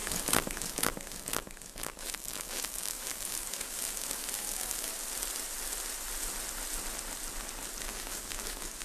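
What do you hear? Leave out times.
Dense crackling, crinkly rustle close to the microphone.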